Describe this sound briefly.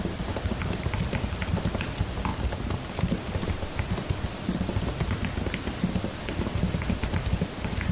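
Typing on a slim, low-profile white keyboard: a faint, quick, irregular patter of soft key clicks.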